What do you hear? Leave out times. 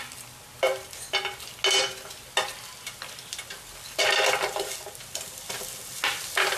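Sliced red onion frying in hot oil in a nonstick pan.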